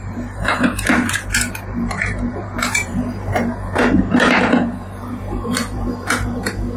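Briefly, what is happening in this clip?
Metal spatula scrapers chopping and scraping a frozen, crumbly Pocari Sweat mixture on the steel cold plate of a rolled-ice-cream pan: quick irregular taps of the blade edges on the metal, and rasping scrapes as the icy mass is pushed and spread. A steady low hum runs underneath.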